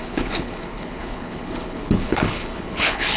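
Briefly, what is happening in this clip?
A cardboard retail box being handled and turned over.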